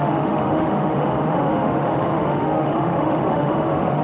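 Steady in-flight cabin noise of a jet airliner: engine and rushing-air noise heard through the cabin wall by the window, with a faint steady high whine.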